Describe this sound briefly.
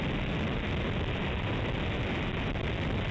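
Motorcycle ridden at speed, heard from an onboard camera: the Honda CBR 600's inline-four engine running under heavy wind noise blasting on the microphone, loud and overdriven, its pitch shifting a little with the throttle.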